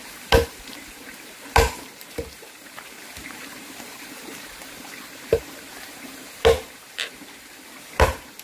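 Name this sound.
axe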